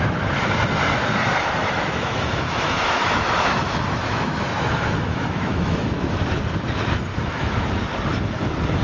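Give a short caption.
Two trains passing on a double-track line: a freight train hauled by a Bombardier Traxx class 185 electric locomotive and a yellow track-maintenance train with a tamping machine.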